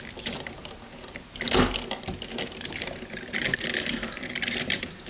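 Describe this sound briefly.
Power Rangers Legacy Collection Dragonzord and Megazord toy parts being handled and fitted together: scattered clicks, taps and rubbing.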